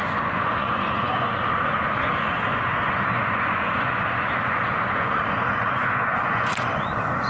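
Steady road noise from cars driving on the street, with a single sharp click about six and a half seconds in.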